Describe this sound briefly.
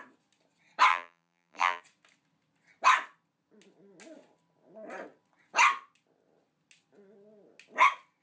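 Small Boomer puppy yapping at a big rawhide bone that alarms him.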